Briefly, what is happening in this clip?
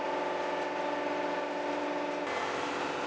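A fire engine's motor running steadily.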